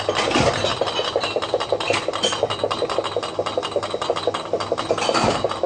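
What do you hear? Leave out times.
A 0.33 l returnable glass fritz-kola bottle spins in place on a bottle-return table's conveyor belt. It stands only partly on the belt and is not wedged tight among the other bottles, so it rattles against its neighbours in a fast, even, continuous glass chatter, with a few louder clinks.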